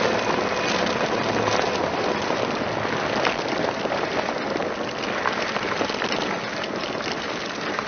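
Fat tyres of an electric bike rolling over a dirt and gravel road: a steady crackling noise peppered with small clicks of grit.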